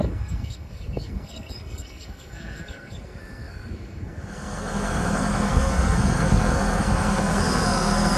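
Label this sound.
excavator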